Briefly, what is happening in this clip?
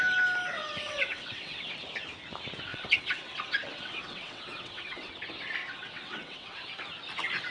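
A large flock of two-month-old layer pullets cheeping and clucking in a steady high-pitched din.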